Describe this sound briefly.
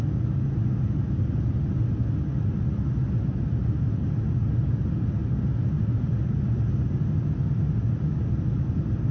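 Steady in-flight cabin noise of a Boeing 787-9 heard from a window seat: a loud, even, deep rumble of its GEnx engines and airflow.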